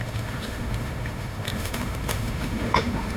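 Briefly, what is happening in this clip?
Scattered short animal chirps and squeaks over a faint outdoor background.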